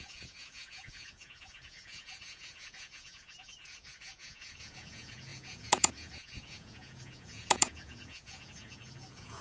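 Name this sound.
tea cup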